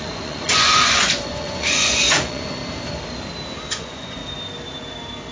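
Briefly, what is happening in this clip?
Epson SureColor P6000 large-format inkjet printer running during a print job.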